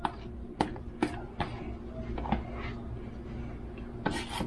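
Serving spoon clicking and knocking against dishes while mashed potatoes are scooped onto a plate: a few sharp taps spaced about half a second apart, then a quick run of them near the end, over a faint steady hum.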